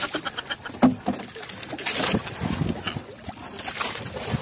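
Irregular knocks and thumps on a small wooden fishing boat with bursts of splashing water, as a bobo fish trap is hauled and handled aboard. A sharp knock about a second in is the loudest.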